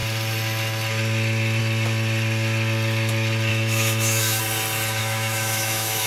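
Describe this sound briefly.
Benchtop mini wood lathe's small motor running steadily while a hand gouge shaves a thin wooden dowel down to a taper, a hiss of cutting over the motor's hum.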